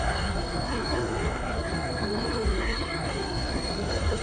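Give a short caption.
Boston MBTA Green Line light-rail car running, heard from inside the car: a steady high-pitched wheel squeal over the low rumble of the car.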